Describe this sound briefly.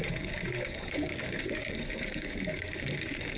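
Scuba regulator breathing heard underwater: three long exhalations of bubbling rumble with short pauses for inhaling between them, over a steady fine crackle of clicks.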